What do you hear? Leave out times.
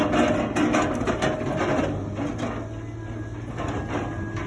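Logs knocking and clunking against one another and the trailer as a Tigercat log loader's grapple sets them onto a log trailer, over the loader's steady engine and hydraulics.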